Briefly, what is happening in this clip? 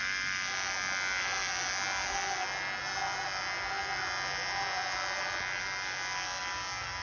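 Cordless electric hair clipper buzzing steadily as it is run through short grey hair close to the scalp.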